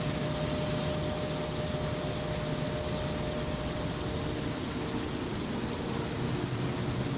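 Atlas Copco GA 160+ rotary screw air compressor running loaded at about 8.6 bar: a steady, loud rush of air and machine noise under a low hum, with a thin higher tone that drops out about three and a half seconds in.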